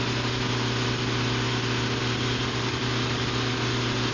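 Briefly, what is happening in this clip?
An engine running steadily at constant speed with a low, even hum.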